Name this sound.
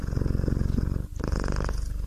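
cat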